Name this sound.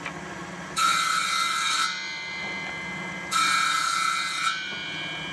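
woodworking machine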